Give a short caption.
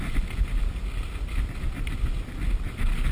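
Skiing or snowboarding down packed snow, heard as a rushing hiss of the edges sliding over the groomed surface that swells and fades several times, over a low rumble of wind on the microphone.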